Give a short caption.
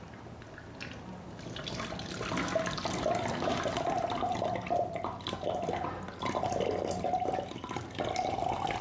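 A boiled home remedy being strained: liquid pours in a thin stream from a steel pan through a plastic strainer into a plastic jug, splashing and trickling.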